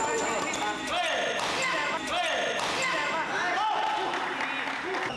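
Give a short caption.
Badminton doubles rally: rackets hitting and smashing the shuttlecock with sharp cracks, and players' shoes squeaking on the court mat as they move.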